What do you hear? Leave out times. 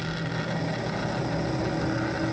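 1971 DoAll vertical metal-cutting bandsaw running, its old blade cutting into a metal bar.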